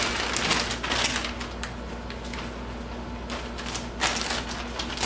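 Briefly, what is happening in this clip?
Thick plastic sheeting crinkling and rustling in irregular bursts as it is folded and smoothed around a mattress by hand.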